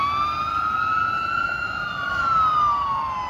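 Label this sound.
siren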